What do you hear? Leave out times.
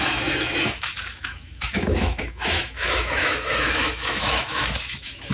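Rotary cutter rolling through a double layer of stretch fabric along the edges of paper pattern pieces: faint, irregular rasping cutting strokes with short pauses between them.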